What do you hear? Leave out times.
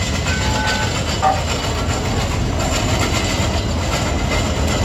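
A United Streetcar-built streetcar passing close by on street track, a steady rumble of its wheels and running gear.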